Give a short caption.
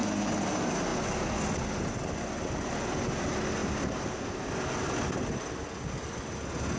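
New Holland LM7.42 telehandler's diesel engine running at a steady speed.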